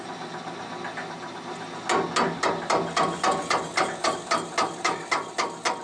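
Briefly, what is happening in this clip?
Chamber cutter on a VGS-20 seat-and-guide machine cutting into a big-block Chevy cylinder head's combustion chamber around the valve seat.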